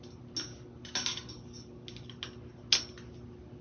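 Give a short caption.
Scattered small metallic clicks and short scrapes of a hand screwdriver and small screws working against a black steel wire-frame letter tray as it is screwed together.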